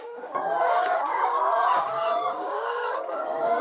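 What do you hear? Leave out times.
A flock of brown laying hens clucking continuously, many overlapping calls at once.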